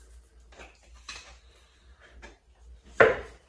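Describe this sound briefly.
Spatula scraping soft cream cheese out of tubs into a mixing bowl: quiet scrapes and light taps.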